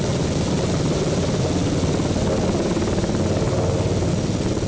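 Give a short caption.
Large helicopter with its rotors turning and turbine engines running loudly, a steady high-pitched whine above the rotor noise.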